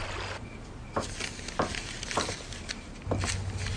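A handful of soft knocks, roughly half a second apart. About three seconds in, a low steady hum of room tone begins.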